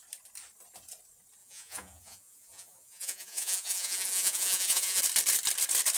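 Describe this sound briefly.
Kitchen or table clatter of utensils on dishes: scattered clicks and knocks.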